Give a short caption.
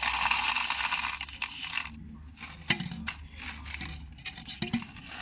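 Scraping and rubbing of toy kitchen things handled close to the microphone in pretend cutting, with many small clicks and knocks.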